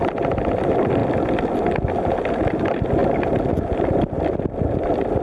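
Underwater noise picked up by a submerged camera: the steady drone of a boat motor carried through the water, with scattered short clicks.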